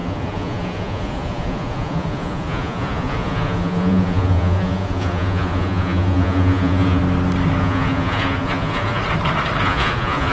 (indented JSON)
{
  "title": "Belfast, Belfast, Reino Unido - Soundwalk in a machine room",
  "date": "2013-11-20 14:47:00",
  "description": "An operating and yet quite human-emptied stokehold functioning in the basements of the engineering building at Queen's University",
  "latitude": "54.58",
  "longitude": "-5.94",
  "altitude": "23",
  "timezone": "Europe/London"
}